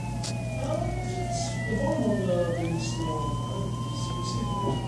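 At least two emergency-vehicle sirens wailing together, their pitches sliding slowly up and down and crossing one another, over a steady low hum.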